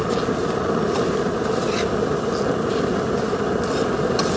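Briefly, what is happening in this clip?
Metal slotted spatula stirring puffed rice in a metal pan, scraping against the pan now and then, over a steady rushing noise.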